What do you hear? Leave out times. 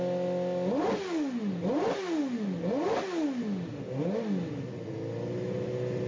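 Suzuki GSX-R inline-four engine idling steadily.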